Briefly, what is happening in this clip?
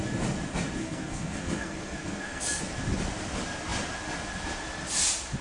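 GB Railfreight Class 66 diesel-electric locomotive, with its EMD two-stroke engine, running light engine past and away, its engine and wheel noise fading as it goes.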